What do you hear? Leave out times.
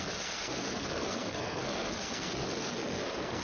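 Loud, unbroken barrage of New Year's fireworks bursting and crackling.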